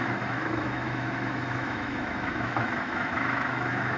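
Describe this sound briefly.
Water filter cap making machine running steadily: a continuous electric-motor hum with a whir from its rotary mould table and head.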